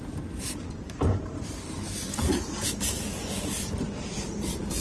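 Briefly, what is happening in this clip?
Steady low background rumble inside a truck cab.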